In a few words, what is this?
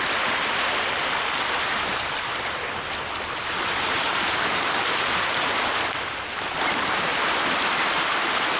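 sea waves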